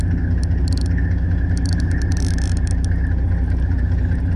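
Boat engine running steadily at idle, a deep even hum, with light ticking from a baitcasting reel being cranked in.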